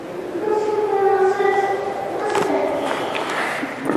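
A child's voice, faint in the background, making long drawn-out high-pitched vocal sounds that slide a little in pitch.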